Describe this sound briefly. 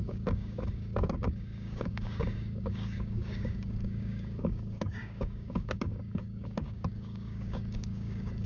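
Dense run of small irregular clicks and taps from hand work on the sink's mounting screws, over a steady low hum.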